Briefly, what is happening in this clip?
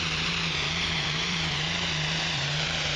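John Deere farm tractor's diesel engine running flat out under load as it drags a weight sled, pouring black smoke from the stack.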